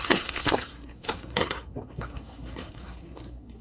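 Handling noise of thin crinkly material: a few short crinkles and crackles in the first two seconds, then fainter rustling.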